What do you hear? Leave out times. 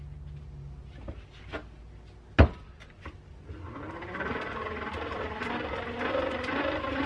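Antique hand-crank bench grinder (Keystone Iron City) being turned by hand.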